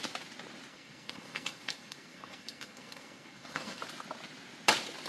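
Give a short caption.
Green bamboo stalks being chopped.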